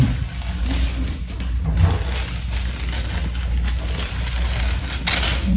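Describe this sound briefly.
Kittens playing with toys: soft rustling and crinkling, with a few light taps and scuffs.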